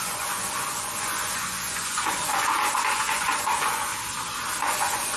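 Kitchen tap running into a sink while a floor cleaner's plastic tank part is rinsed under it. Clusters of light knocks and clatter from the plastic part against the sink come midway and again about four and a half seconds in.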